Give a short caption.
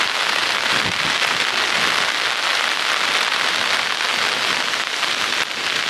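Heavy downpour: rain falling hard and steadily, a dense even hiss.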